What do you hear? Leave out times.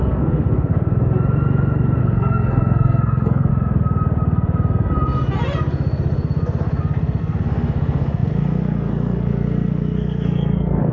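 Motorcycle engine running steadily while riding, with road noise.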